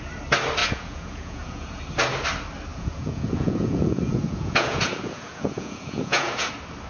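Railway carriage wheels clacking over rail joints as a double "clack-clack" about every two seconds, over the train's steady running rumble, which swells for about a second midway.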